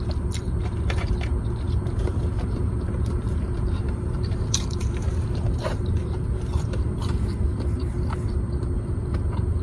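A person chewing and biting food, with faint scattered clicks and crunches, over the steady low hum of a car's cabin.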